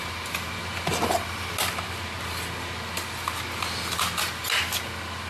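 Plastic audio cassettes and their cases clicking and clacking as they are handled: scattered sharp clicks, with the loudest few coming around four to five seconds in.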